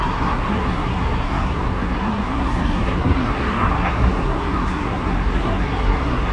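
Steady urban background noise: a continuous low rumble with a hazy din above it.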